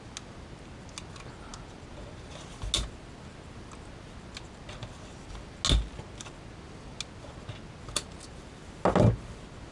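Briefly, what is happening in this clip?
Pliers clicking and knocking against the small metal parts of an oil pressure sensor as it is pried apart by hand.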